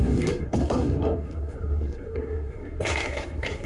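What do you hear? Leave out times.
Kittens scrambling in a clear acrylic bowl cat bed: scuffs and light knocks of paws and a small plastic ball against the plastic.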